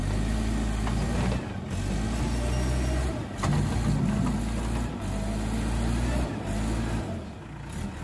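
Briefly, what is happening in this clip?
Heavy diesel engine of the working machinery, its pitch rising and falling again and again as it is revved under load, with a couple of sharp knocks along the way.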